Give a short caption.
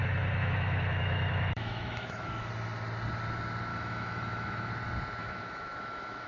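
Fire truck engine running steadily to power the aerial ladder, a thin steady whine held above the engine hum.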